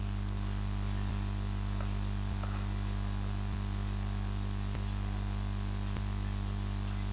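Steady low electrical mains hum, with faint ticks about every second and a quarter.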